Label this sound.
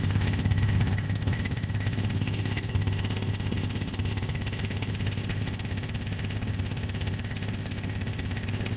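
boat engine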